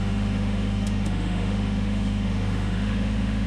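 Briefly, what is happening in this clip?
Kubota BX2380 sub-compact tractor's three-cylinder diesel engine running steadily, heard close up from the driver's seat.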